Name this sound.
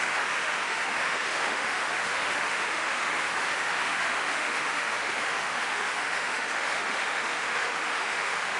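audience applause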